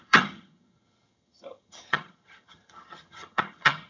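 Irish dance hard shoes striking a wooden dance floor: two loud beats at the start, a pause of about a second, then a quicker run of lighter taps ending in two loud beats near the end.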